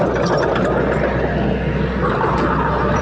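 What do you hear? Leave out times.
Small crawler bulldozer's diesel engine running steadily under load as it pushes soil and stones, with scattered clanks and clicks from the tracks and rocks.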